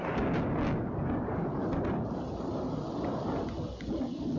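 Thunder rumbling over steady rain, loudest in the first two seconds and then easing. A few drops tick near the end.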